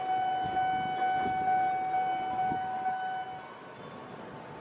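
Train horn held on one steady note over the noise of a passing train, cutting off about three and a half seconds in.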